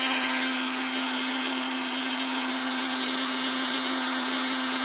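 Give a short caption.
Vacuum running with its hose held at the entrance hole of a bald-faced hornet nest, sucking up the hornets as they come out: a steady rushing with a steady low hum.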